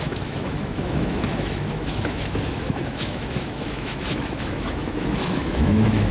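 City street ambience in a pedestrian zone: a steady low rumble of distant traffic and people, with scattered faint clicks and a brief louder low sound about six seconds in.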